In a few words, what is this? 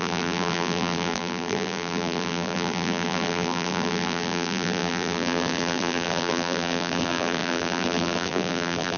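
bath tap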